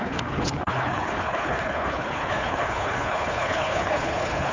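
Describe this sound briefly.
Jet airliner engines giving a steady, loud roar during a takeoff, mixed with general airport noise.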